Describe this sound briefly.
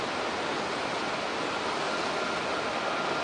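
Airbus A321neo's Pratt & Whitney geared turbofan engines running at low taxi power.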